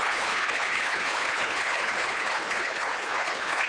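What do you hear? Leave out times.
Audience applauding: many hands clapping at once, steady and loud throughout.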